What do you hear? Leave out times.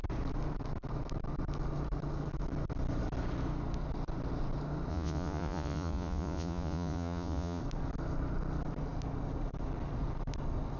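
Motorcycle riding at speed on a wet road: the engine running steadily under a loud, continuous wind rumble on the rider's microphone.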